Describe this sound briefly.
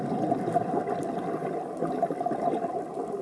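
Scuba regulator breathing underwater: a hiss on each inhale alternating with a louder rush of bubbling exhaust on each exhale, about five breaths.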